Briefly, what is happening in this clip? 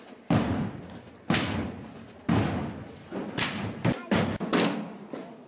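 Large procession drums beating a slow march.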